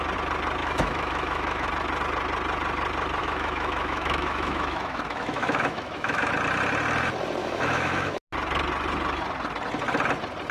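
Diesel tractor engine idling with a steady knock, cutting out briefly about eight seconds in.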